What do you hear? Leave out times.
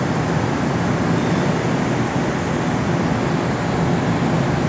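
Steady rushing background noise at an even level.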